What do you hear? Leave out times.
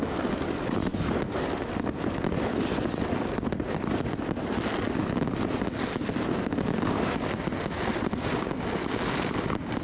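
Many fireworks going off at once: a steady barrage of overlapping bangs and crackles with no let-up.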